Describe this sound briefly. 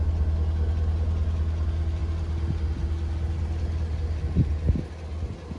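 2008 Chevrolet Corvette's 6.2-litre LS3 V8 idling steadily through its quad exhaust, a low even hum. A few brief louder swells come in.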